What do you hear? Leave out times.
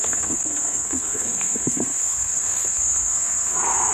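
A steady, high insect chorus drones without a break. Faint scattered clicks and rustles sit underneath it.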